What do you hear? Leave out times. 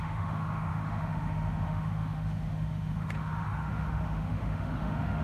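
John Deere tractor's diesel engine running steadily under load as it pulls a Claas four-rotor rake rowing up cut grass for silage.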